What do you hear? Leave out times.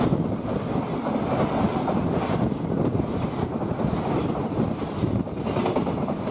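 A long container freight train hauled by an EF510 electric locomotive passes close by: a loud, dense rumble with rapid clickety-clack of the wagon wheels over rail joints.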